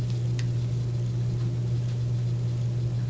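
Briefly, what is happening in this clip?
Steady low background hum with a few faint light ticks; no clear sound from the stirring.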